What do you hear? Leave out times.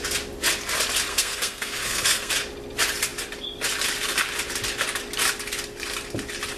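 Aluminum foil crinkling and rustling as a sheet of it is pressed and crimped down over a pan, in irregular crackling stretches broken by brief pauses.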